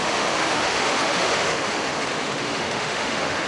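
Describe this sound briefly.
Long strings of firecrackers going off without a break.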